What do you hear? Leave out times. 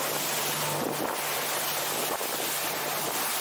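Wind buffeting the microphone and water rushing and spraying along the hull of a small speedboat running at speed.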